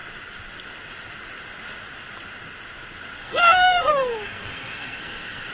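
Whitewater rapids rushing steadily around an inflatable raft. About three seconds in, a rafter gives one shout that rises and then falls in pitch.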